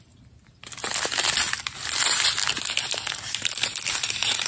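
Small zip-lock plastic bags of diamond-painting drills crinkling as they are handled, starting about a second in and going on as dense crackling with many small clicks.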